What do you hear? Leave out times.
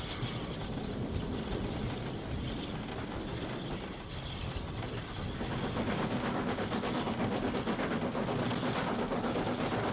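Footplate noise of the Maunsell S15 4-6-0 steam locomotive No. 847 under way: cab rattle and rapid clatter of wheels and motion.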